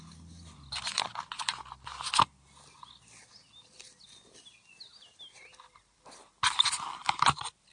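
Digging by hand into grassy turf: crunching and tearing of soil and grass roots. The loudest crunches come about a second in, near two and a half seconds, and in a cluster around seven seconds.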